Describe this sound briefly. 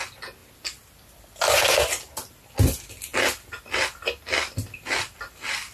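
Crisp crunching and chewing of raw cucumber close to the microphone: many short crackling bites and chews.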